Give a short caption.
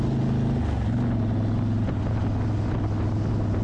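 Cruiser motorcycle engines running steadily at road speed, with rushing air noise over them.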